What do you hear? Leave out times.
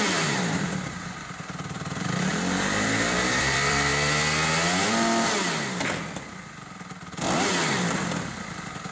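Kawasaki KX250F's single-cylinder four-stroke engine, breathing through a LeoVince X3 stainless steel/titanium full exhaust system, revved in place by hand.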